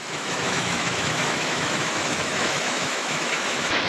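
Heavy rain falling, a steady hiss that fades in within the first half second.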